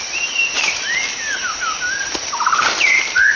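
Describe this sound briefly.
Rainforest birds calling: several whistled, gliding calls.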